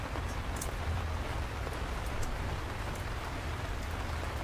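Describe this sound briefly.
Steady rain falling, with a low rumble underneath and scattered sharp drop ticks.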